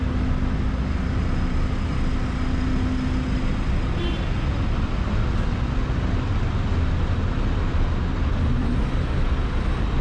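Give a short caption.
City street traffic: cars running and passing along the road, a steady mix of engine hum and tyre noise.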